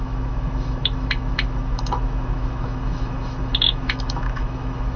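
Scattered light clicks from a laptop's touchpad and keys as web pages are navigated, over a steady low hum.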